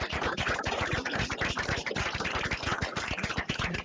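Audience applauding loudly: dense, rapid clapping from many hands.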